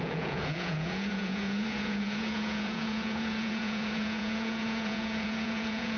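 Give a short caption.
A few knocks.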